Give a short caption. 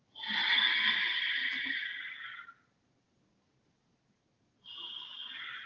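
Ujjayi breathing, slow hissing breaths drawn through a narrowed throat, four in all.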